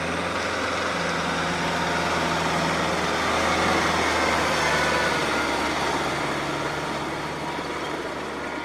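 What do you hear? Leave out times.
Kubota M6040SU tractor's diesel engine running steadily under load as it pulls a rotary tiller through wet paddy mud.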